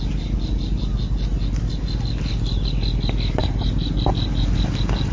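An insect trilling in steady, even pulses, about eight a second, over a low rumble, with one sharp click near the middle.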